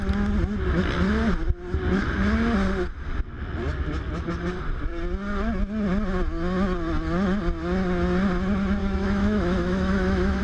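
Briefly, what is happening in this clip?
125cc two-stroke motocross bike engine revving hard on a helmet-camera lap, its note rising and falling with the throttle and dropping out briefly several times at shifts and off the gas.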